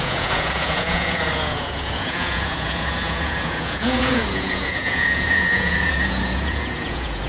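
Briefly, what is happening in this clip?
Tricopter with three 2216 900 kV brushless motors and 8x4.5 carbon-fibre props in flight, its motor and propeller whine rising and falling in pitch and loudness with throttle and distance.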